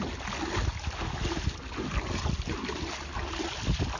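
Water splashing and sloshing around a person's legs as he wades through shallow water, dragging a small metal boat, with uneven low thumps throughout.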